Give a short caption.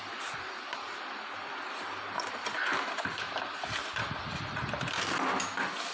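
Plastic wall-fan housing parts being handled and fitted together: scattered light clicks and knocks.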